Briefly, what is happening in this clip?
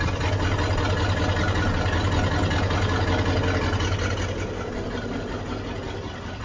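Boat engine idling steadily, running healthy after its cooling system was repaired.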